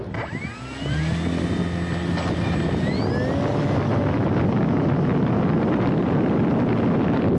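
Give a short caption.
Onboard sound of an RC E-flite Cessna 150 model plane.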